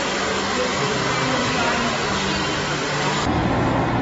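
Hair salon room noise: a steady hiss with faint background voices, changing abruptly near the end to a quieter, steady low hum.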